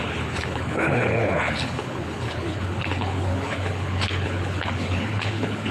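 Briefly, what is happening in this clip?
Footsteps on a concrete floor over a steady low hum.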